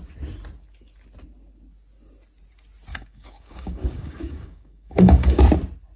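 Damp laundry rustling as it is pulled from a plastic laundry basket and stuffed into a front-loading tumble dryer, with a few loud thunks a little after four and a half seconds in.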